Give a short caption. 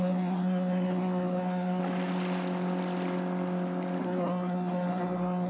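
Boat motor running at a steady speed: one constant droning hum that does not change pitch, over a rushing hiss.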